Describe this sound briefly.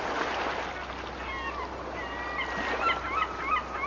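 Seagulls calling in three long runs of quick, repeated short cries over a steady wash of ocean waves.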